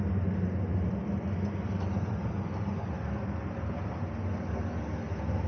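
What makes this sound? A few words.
cable car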